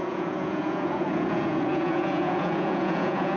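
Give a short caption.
A pack of Ford Focus midget race cars running on a dirt oval: several four-cylinder engines revving together, their pitch rising and falling as they go through the turns.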